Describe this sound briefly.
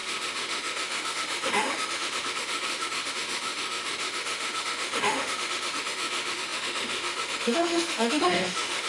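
SB7 spirit box sweeping through radio stations: a steady hiss of static chopped into rapid, even pulses.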